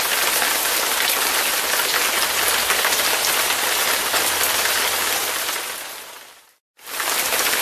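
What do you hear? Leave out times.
Steady rain falling on a surface, with occasional single drop ticks.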